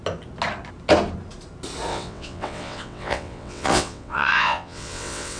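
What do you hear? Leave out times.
Scattered knocks and clicks of tableware being handled: a plastic tub and bowls set down on a wooden table, with a wooden spoon working in a rice bowl.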